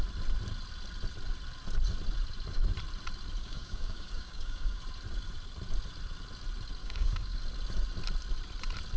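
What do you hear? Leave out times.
Bajaj Pulsar RS200's single-cylinder engine running at low speed on a rough gravel track.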